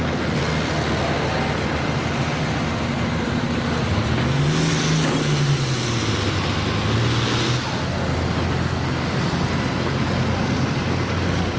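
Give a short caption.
Diesel engines of farm tractors at full load pulling a weight-transfer sled.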